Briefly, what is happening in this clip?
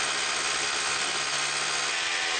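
Electric power drill boring holes into a wall, running steadily at full speed without a pause.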